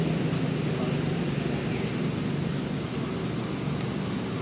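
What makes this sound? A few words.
vehicle engine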